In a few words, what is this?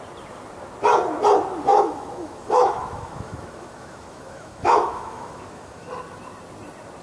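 dog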